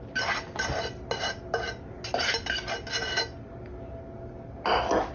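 A utensil scraping the last of a thick brown-sugar-and-butter glaze out of a saucepan, in a run of short scrapes and clinks against the pan, then one loud clank near the end.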